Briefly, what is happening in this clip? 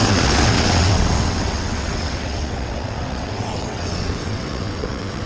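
Vehicles passing on a wet street, tyres hissing on the wet road over engine noise.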